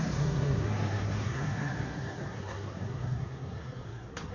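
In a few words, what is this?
vehicle engine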